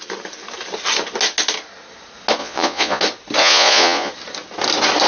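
Aluminium-framed microphone case handled and set down on a wooden floor: a few sharp knocks and clicks, then a longer scrape about four seconds in as it is pushed across the floor, and another shorter scrape near the end.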